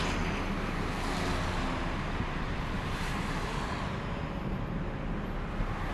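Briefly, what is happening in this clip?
Moving city bus heard from inside: engine drone and road noise as a steady rumble.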